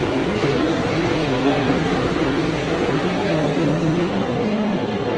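Steady rushing of a fast mountain river, an even wash of water noise that does not let up.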